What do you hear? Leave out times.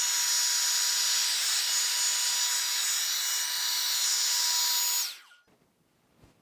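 A Revlon hot-air dryer brush running, its motor and blowing air loud and steady, with a thin whine.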